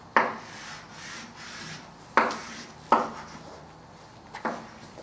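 Chalk being drawn across a chalkboard: about five separate strokes, each starting sharply and scraping off within a fraction of a second, as lines of a square are drawn.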